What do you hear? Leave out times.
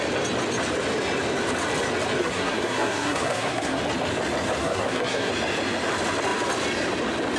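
Freight train cars (boxcars, tank cars and autoracks) rolling past close by: a loud, steady rumble and clatter of steel wheels on the rails.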